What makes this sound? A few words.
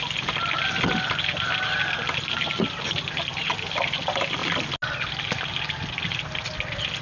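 knife chopping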